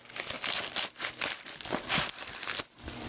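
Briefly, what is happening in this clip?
A USPS shipping envelope being torn open and crumpled by hand: irregular crinkling and tearing with quick crackles and snaps of the packaging.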